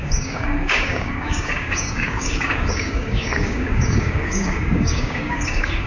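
A small bird chirping over and over, short high chirps about twice a second. A couple of sharp knocks stand out over a steady low background rumble.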